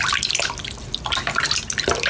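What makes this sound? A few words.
water drips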